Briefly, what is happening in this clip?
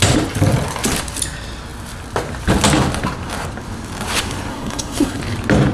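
Irregular knocks and clunks of a heavy QS 8 kW hub-motor wheel being manoeuvred into a motorcycle swingarm, its axle bumping and scraping against the dropouts as it is lined up, with handling noise between the knocks.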